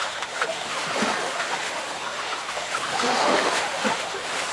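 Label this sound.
water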